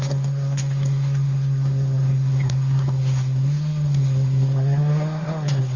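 Jeep YJ's 2.5-litre fuel-injected four-cylinder engine droning steadily under throttle, heard from inside the cab, its pitch rising and falling twice as the revs change while the Jeep slides sideways in snow.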